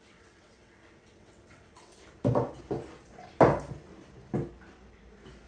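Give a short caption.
Eating noises from someone eating pani puri: a quiet stretch.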